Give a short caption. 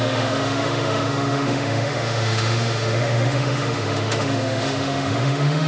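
Bobcat E10 mini excavator's small diesel engine running steadily under load while it digs.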